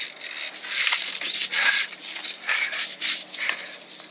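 Branches and twigs rustling and crunching against the camera as it is pushed through dense conifer undergrowth, in irregular bursts about once a second.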